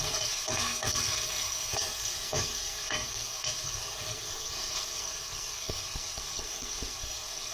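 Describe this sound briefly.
Metal spoon stirring and scraping an onion-tomato masala frying in oil in a non-stick kadhai, with a steady sizzle under irregular clicks and knocks of the spoon against the pan.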